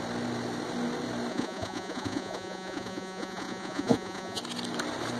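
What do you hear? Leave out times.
A steady machine-like hum that holds an even level throughout.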